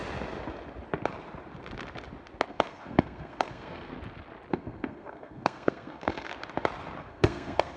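Neighbourhood fireworks going off: an irregular run of sharp bangs and pops over a low, continuous rumble of more distant bursts. A loud bang comes right at the start and another about seven and a half seconds in.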